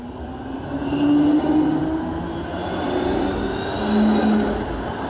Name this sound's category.
Sound effects > Vehicles